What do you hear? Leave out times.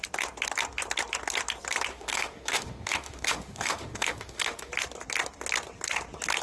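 A small group of people clapping their hands in applause: a quick, uneven run of distinct claps that keeps going.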